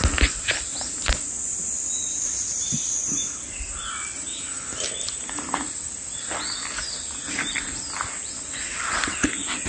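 Insects in a summer forest, a steady high-pitched drone that goes on without a break. Two sharp clicks come in the first second and a half, and there are scattered soft footfalls on a dirt path.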